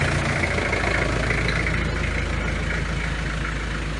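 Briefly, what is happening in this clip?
Kubota M6800 tractor's diesel engine started after glow-plug preheat.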